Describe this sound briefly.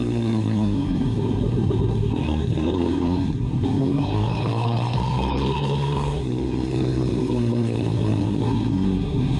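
Single-cylinder 140 cc four-stroke pit bike engine heard from on board while racing, its note climbing under throttle through the gears and falling back into the corners, over and over, with sharp drops in pitch at the shifts.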